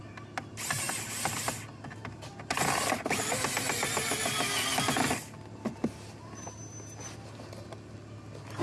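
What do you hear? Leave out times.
A few loud, noisy bursts of handling.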